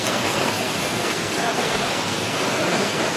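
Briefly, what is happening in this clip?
Steady rushing hiss with a couple of faint clicks.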